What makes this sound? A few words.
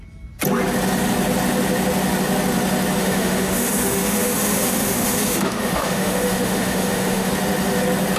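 hose cutoff saw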